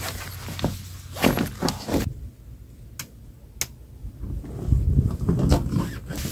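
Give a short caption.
Tent fabric rustling and flapping as a dome tent is pitched, with scattered sharp clicks and knocks from the poles and fittings being handled.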